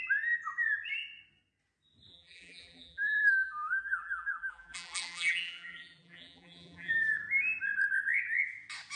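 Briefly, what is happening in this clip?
White-rumped shama (murai batu) singing in full voice.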